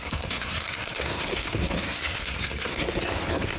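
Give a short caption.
Dry prairie grass burning in a prescribed fire: a dense, continuous crackling and popping of the flames, over a gusty low rumble of wind on the microphone.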